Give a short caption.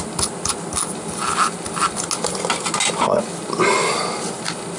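Small metal parts of a baitcasting reel being handled and fitted during reassembly: light clicks and taps.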